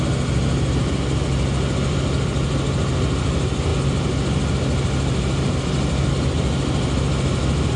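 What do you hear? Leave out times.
Helicopter engine and rotor noise heard from inside the cabin in flight: a loud, steady drone with a strong low hum.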